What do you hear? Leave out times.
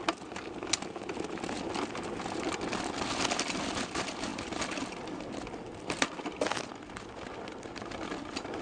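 Downhill mountain bike riding down a rough dirt trail, heard from a camera mounted on the bike: continuous rattling and clatter of the frame and fork with tyre noise, broken by sharp knocks over bumps.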